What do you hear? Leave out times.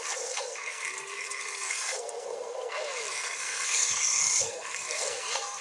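Radio-controlled excavator working: a steady motor whir and mechanical rattle as it digs and swings its boom. Many short rising-and-falling tones sound over it throughout.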